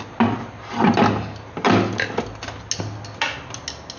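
Knocks and clatter of a Crompton mixer grinder's stainless-steel jar being set onto its plastic motor base and its lid pressed on, about half a dozen separate knocks with the loudest about two seconds in.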